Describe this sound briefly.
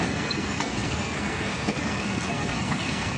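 Passenger train pulling out and gathering speed, heard from an open coach window: a steady noise of wheels running on the rails, with a few faint clicks.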